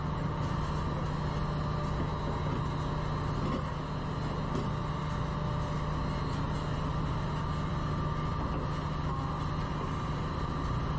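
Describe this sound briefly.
Ship's engine-room machinery running steadily and loudly: a constant low hum with a thin, steady whine above it.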